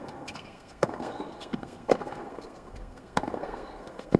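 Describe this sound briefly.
Tennis rally.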